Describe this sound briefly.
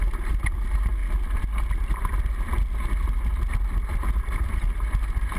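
Mountain bike riding over a dirt forest trail, heard through a handlebar-mounted camera's waterproof housing: a steady, muffled rumble of tyre and trail vibration.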